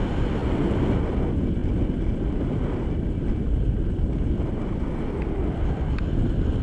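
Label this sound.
wind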